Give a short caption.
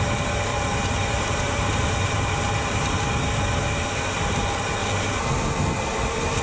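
Massey Ferguson 399 tractor's diesel engine running steadily under way.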